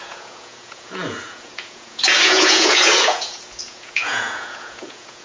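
Water poured from a glass into another glass of water over a bathtub, splashing loudly for about a second a little before the middle, with a few shorter, quieter sounds around it.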